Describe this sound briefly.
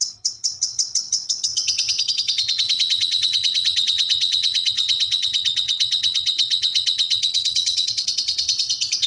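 Lovebird ngekek: one long, almost unbroken chatter of very rapid high notes.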